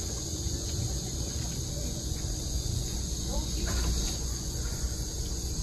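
Steady high-pitched chorus of summer insects trilling, with a low rumble underneath.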